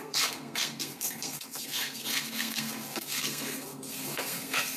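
A plastering float and trowel scraping across wet cement mortar on a vertical surface, in a series of short, uneven smoothing strokes.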